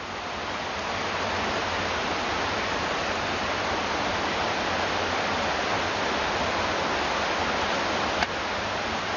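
Steady rush of water from a mountain stream or waterfall in a rocky gorge, with a single sharp click near the end.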